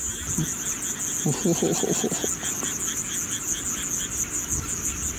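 Night field crickets chirping steadily in a fast, even pulse. About one and a half seconds in, a brief louder low sound lasts about a second.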